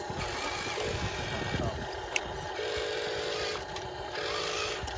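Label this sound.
RC truck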